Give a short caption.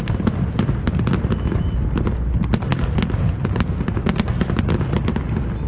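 Fireworks display.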